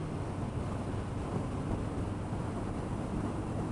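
Motorcycle riding at a steady cruise: wind rushing over the camera's microphone, with the engine's steady drone underneath.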